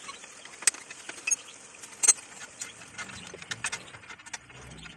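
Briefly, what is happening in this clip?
Metal hand-tool work on a car's front strut assembly: a wrench on the strut's top nut and steel parts of the strut and spring compressor clinking and knocking, in scattered sharp clicks, several of them louder.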